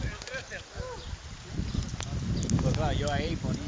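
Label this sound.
voices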